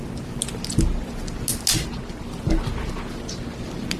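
A few sharp plastic clicks and snaps as the screw cap of a Dunkin' iced coffee bottle is twisted open, the two loudest close together a little under two seconds in.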